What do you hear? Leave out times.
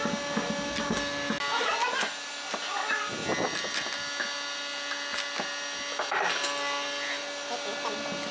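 Hand chisel paring into pine, with sharp cracks and snaps as slices of wood split off, over a steady electrical hum.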